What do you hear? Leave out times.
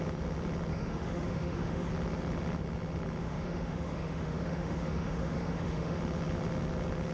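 CGS Hawk ultralight's pusher engine and propeller running steadily in cruise flight, a constant drone that holds one pitch throughout.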